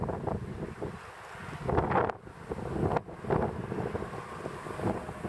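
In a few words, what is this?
wind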